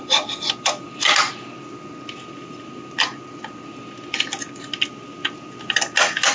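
Hard plastic clicks and taps as a plastic adapter cover is fitted onto a Lexmark convenience stapler's housing and pressed into place. The clicks are scattered, with a louder one about a second in and a louder pair near the end.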